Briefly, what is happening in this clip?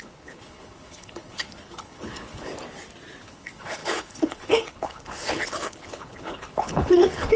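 Close-up eating sounds: wet chewing, sucking and lip smacking on a braised deboned pig's trotter.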